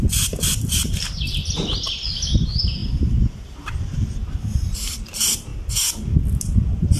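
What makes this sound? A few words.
aerosol can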